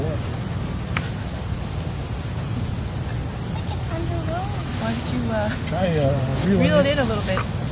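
Steady chorus of calling insects, a continuous high-pitched trill with a fainter pulsing trill above it. Soft voices come in over it in the second half.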